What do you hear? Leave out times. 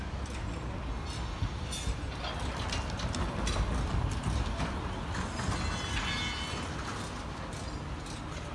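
Dismantling work on railway level-crossing equipment.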